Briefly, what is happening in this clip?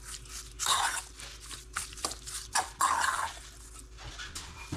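Metal spoon clinking and scraping against a stainless steel mixing bowl while stirring raw chicken pieces.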